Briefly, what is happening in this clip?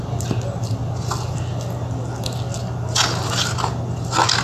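Metal spoon stirring and scraping a thick, sticky cornstarch-and-lemon-juice paste in a bowl.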